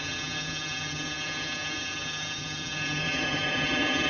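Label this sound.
TIG welder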